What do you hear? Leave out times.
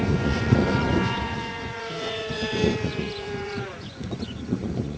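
Radio-controlled GeeBee profile 3D model plane's motor and propeller whining high overhead at a steady pitch that sags slightly.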